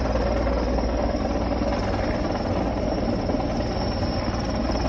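Heavy-lift helicopter hovering with a sling load beneath it, its rotor and engines making a loud, steady noise.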